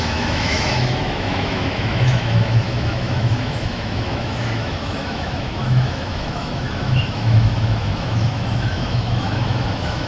Cl., Medellín, Antioquia, Colombia - Bosque
Información Geoespacial
(latitud: 6.257845, longitud: -75.626262)
Bosque San Cristóbal
Descripción
Sonido Tónico: pájaros sonando, carros pasando
Señal Sonora: Guadaña podando
Micrófono dinámico (celular)
Altura: 2,00 cm
Duración: 3:00
Luis Miguel Henao
Daniel Zuluaga
7 November 2021